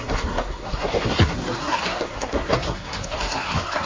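Wind buffeting the microphone and water slapping against the hull of a small boat at sea, with scattered light knocks.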